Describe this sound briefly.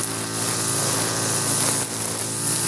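Two-stroke brush cutter running at working throttle, its nylon trimmer line hissing through grass over a steady engine tone.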